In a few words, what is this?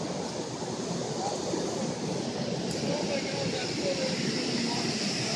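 waterfall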